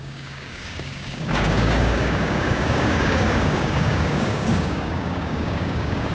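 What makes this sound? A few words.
phone, vehicle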